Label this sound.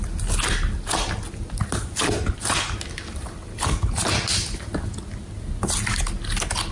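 slime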